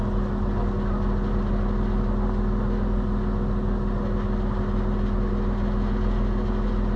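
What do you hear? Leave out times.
Engine of a 1989 Toyota 4Runner idling steadily, with an even hum and no revving.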